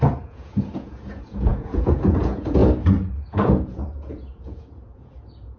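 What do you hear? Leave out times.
Irregular household knocks and clatter, as of doors or objects being handled.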